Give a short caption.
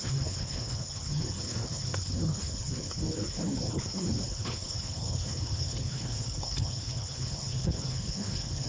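Steady, high-pitched chorus of forest insects, droning without a break.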